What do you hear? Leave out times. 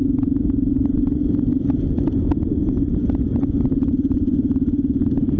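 A car driving at a steady pace on a rough, broken tarmac road: a constant low drone of engine and tyres, with many small clicks and rattles from the uneven surface.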